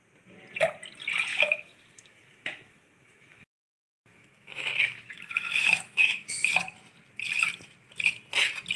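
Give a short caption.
Kitchen cooking sounds across several short cut-together clips: water sloshing and dripping in a pot, and a spoon knocking and scraping against the pot in irregular clatter while the food is stirred.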